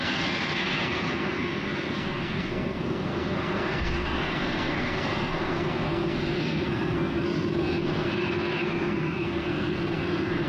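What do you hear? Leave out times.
Cirrus SF50 Vision Jet's single Williams FJ33 turbofan running at low taxi power: a steady whine with a thin high tone over a rushing hiss.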